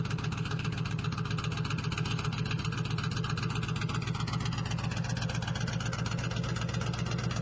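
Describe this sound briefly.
Yamaha XVS1300 Midnight Star's V-twin engine running through an aftermarket Big Gun exhaust, with a steady low, pulsing note.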